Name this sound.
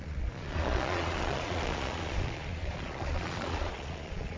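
sea waves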